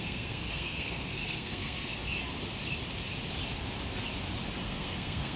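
Steady, even rushing of a waterfall.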